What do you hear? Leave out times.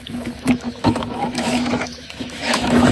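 Pool water sloshing and gurgling in irregular bursts as a plastic chlorine-tablet container is pushed under the surface and fills with water.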